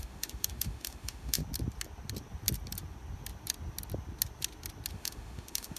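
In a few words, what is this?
abacus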